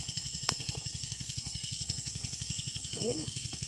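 A steady, fast low throb like a small motor running, about a dozen beats a second, under a constant high insect drone, with one sharp click just under a second in.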